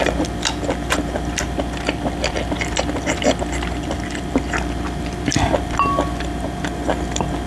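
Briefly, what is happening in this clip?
Close-miked eating of chicken rice porridge.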